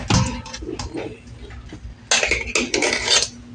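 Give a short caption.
A metal measuring cup scooping thick whole-milk ricotta from a plastic tub: scattered scrapes and knocks.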